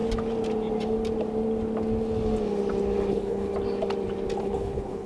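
Boat motor running steadily with an even hum, its pitch dropping slightly about halfway through.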